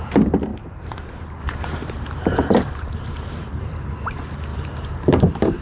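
Knocks and bumps on a kayak, three short loud clusters about two and a half seconds apart, over a steady low rumble.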